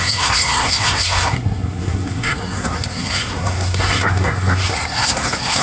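Wire whisk beating eggs, oil and powdered sugar into cake batter in a metal bowl: quick, repeated scraping strokes of the whisk against the bowl, easing off briefly about one and a half seconds in.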